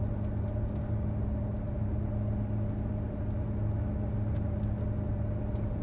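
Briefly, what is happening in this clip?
Mercedes-Benz Actros truck heard from inside the cab while cruising on the highway: a steady engine drone with road rumble.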